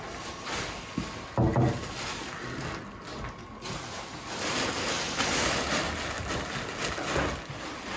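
Thin plastic carrier bag rustling and crinkling as flatbread is packed into it and the bag is pushed into a backpack, busiest in the middle of the stretch. A short, loud low thump about one and a half seconds in.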